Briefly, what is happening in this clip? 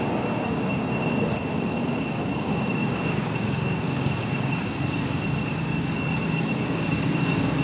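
Steady outdoor background noise with a constant high-pitched whine.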